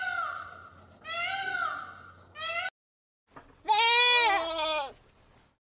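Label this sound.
animal calls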